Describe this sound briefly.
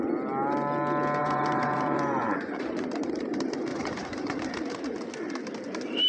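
A large flock of domestic pigeons cooing together in a steady low murmur.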